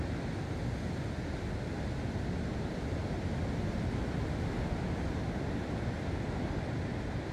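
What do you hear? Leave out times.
Sea surf washing against a rocky shore.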